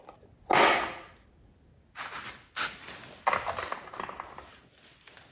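A single sharp snap of hand tools on the engine about a second in, followed by a few softer knocks and scuffs as the breaker bars on the cam gear bolts are handled.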